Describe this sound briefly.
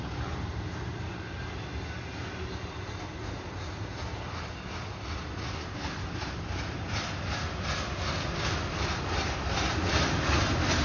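Intermodal freight cars, container well cars and trailer flatcars, rolling past.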